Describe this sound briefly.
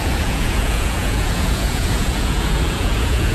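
Steady city traffic noise.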